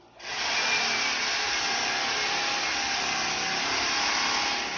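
A corded electric tool switches on about half a second in and runs steadily with a loud, even whir.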